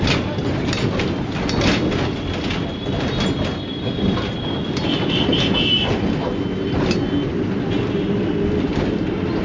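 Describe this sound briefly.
Inside an old city bus under way: a steady engine and road rumble, with short clicks and knocks of the body and fittings rattling throughout.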